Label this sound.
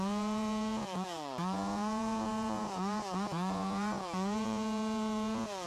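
chainsaw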